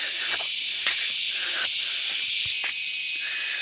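Steady high-pitched hiss of forest insects, with a few faint soft steps on the dirt.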